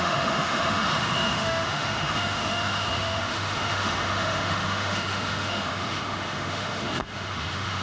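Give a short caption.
Cat Challenger rubber-tracked tractor's diesel engine running steadily under load while pulling a cultivator through the soil.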